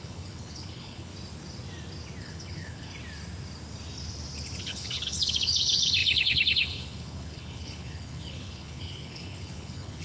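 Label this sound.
bird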